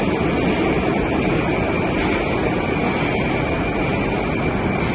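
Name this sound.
subway train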